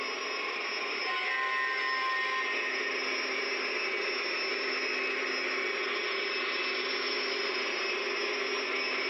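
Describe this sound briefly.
O-scale model AC6000 diesel locomotives running past with their train on three-rail track.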